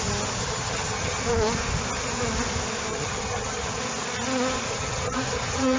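Honey bees from an opened hive humming steadily, with single bees buzzing close past three times: about one and a half seconds in, and twice near the end.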